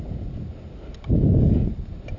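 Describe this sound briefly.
Footsteps and kit rustle of a person walking a dirt path with an airsoft rifle.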